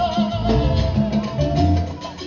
neoscenes: Mi Tierra salsa caliente